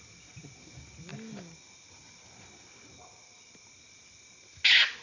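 Short, loud, hissing snarl from the fight between a white-tailed mongoose and African wild dogs, coming near the end. A brief low call comes about a second in. Crickets trill steadily throughout.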